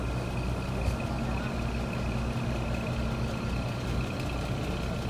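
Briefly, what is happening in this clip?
Heavy diesel engine idling steadily, a low drone with a thin, steady high whine over it.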